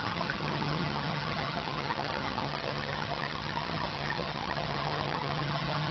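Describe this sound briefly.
Spring water trickling over stones in a small, shallow brook, a steady, even sound.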